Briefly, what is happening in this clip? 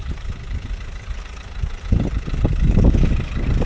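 Car towing a small travel caravan driving slowly past on a gravel lane.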